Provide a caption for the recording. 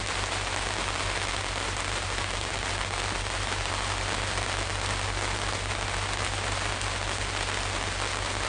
Soundscapes > Nature
24h ambiance pt-07 - 2025 04 16 09h00 - 12H00 Gergueil Greenhouse
country-side, France, Morning, rain, raining, rain-shower, Rural